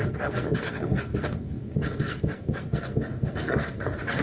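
Felt-tip permanent marker writing on a sheet of paper: a quick run of short scratchy pen strokes that stops just before the end.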